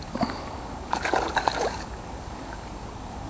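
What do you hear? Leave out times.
Small hooked trout splashing at the surface as it is played in toward the landing net: several irregular splashes.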